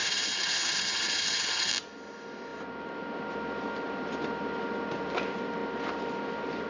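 Wire-feed welding arc crackling and hissing steadily as a bead is laid on the snowblower's steel frame, cutting off abruptly about one and a half seconds in. A steady hum with a couple of faint ticks follows.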